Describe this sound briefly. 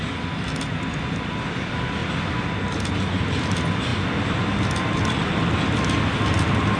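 ET22 electric freight locomotive drawing closer, its motor hum and rail rumble growing steadily louder.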